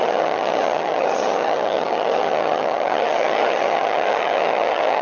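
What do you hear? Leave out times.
Electric commuter train running along the station tracks.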